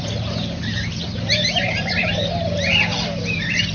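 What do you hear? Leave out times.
A flock of cockatiels chirping and squawking in a busy, overlapping chorus.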